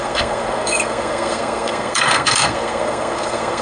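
Kitchen handling noise at a stove: a few light clicks, then two sharp knocks about a quarter-second apart a little past halfway, of a frying pan and utensil being handled.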